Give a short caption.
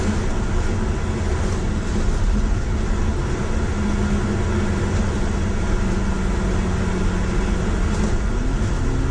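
Engine and road noise of a moving bus, heard from inside.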